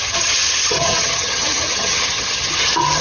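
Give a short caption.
Chopped red onions sizzling in hot oil in a nonstick pot.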